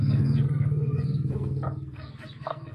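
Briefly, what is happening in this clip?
Chickens clucking with many quick, repeated calls.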